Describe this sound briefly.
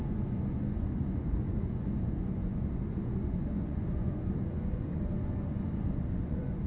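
Steady cabin noise of a jet airliner during its descent: a constant, low rumble of engines and airflow heard from inside the passenger cabin.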